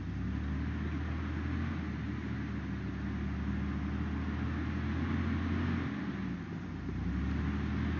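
Toyota 4Runner engine running at low revs as the truck crawls over rocks, a steady low hum that shifts pitch a few times. Near the end come two sharp knocks, the second the loudest sound.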